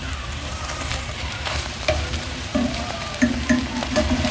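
Egg and mayonnaise pancake sizzling in a nonstick frying pan, with a plastic spatula scraping and clicking against the pan as it nudges the pancake.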